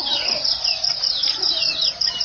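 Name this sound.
bird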